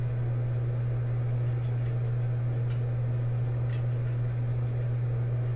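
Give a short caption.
A steady low hum.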